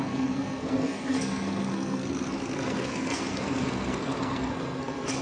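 Two-stroke chainsaw engine idling steadily. A person's scream rises over it near the end.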